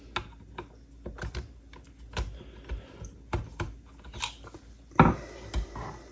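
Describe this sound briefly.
Phillips screwdriver working screws out of the plastic housing of an 80 Series Land Cruiser climate control unit: irregular light clicks and ticks of metal on plastic, with a few sharper clacks spread through.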